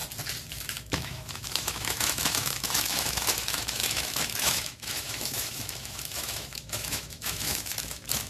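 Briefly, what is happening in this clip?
Clear plastic packaging crinkling and rustling as it is handled, with many small sharp clicks and taps throughout.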